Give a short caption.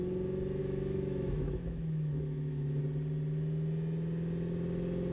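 Audi R8's V10 engine running at a standstill, its pitch drifting slowly down and back up several times rather than holding a steady idle, with a few brief breaks.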